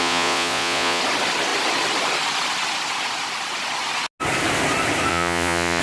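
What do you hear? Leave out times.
Hail and heavy rain pouring down onto grass and ground, a dense steady hiss.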